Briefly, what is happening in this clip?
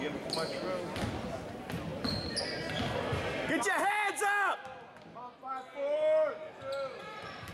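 Basketball game in a gym.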